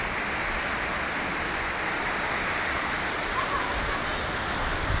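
Steady rushing noise of water during heavy rain.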